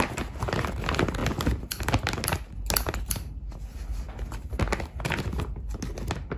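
A plastic bag of potting soil crinkling as it is handled and turned, with scissors cutting into its top near the end: an irregular run of sharp crackles.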